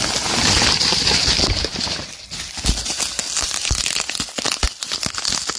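Plastic bubble wrap crinkling and crackling as it is handled and unwrapped by hand, with a quick run of sharp crackles in the second half.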